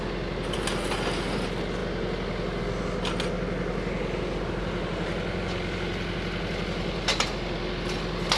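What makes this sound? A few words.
steel pipe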